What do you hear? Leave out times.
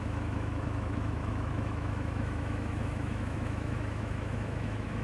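A heavy engine idling: a steady, unbroken low drone.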